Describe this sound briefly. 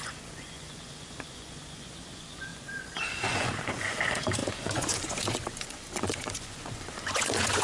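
Water splashing and sloshing at the surface right beside a plastic fishing kayak, with knocks against the hull: a pike thrashing at the surface.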